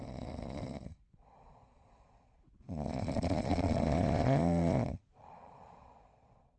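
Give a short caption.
Sleeping grey kitten snoring.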